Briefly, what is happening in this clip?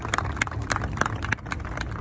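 Audience applauding.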